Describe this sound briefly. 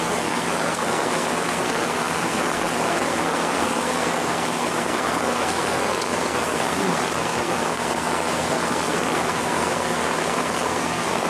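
Steady heavy rain, an even hiss that does not let up, with a low steady electrical hum beneath it.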